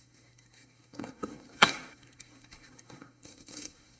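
Handling noises: short rustling and crinkling with a few sharp clicks, the loudest click about two seconds in.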